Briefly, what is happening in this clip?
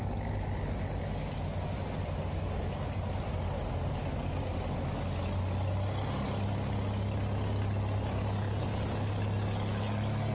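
Heavy boat engines running steadily at a low pitch, the note shifting a few times, over the rush of churned river water.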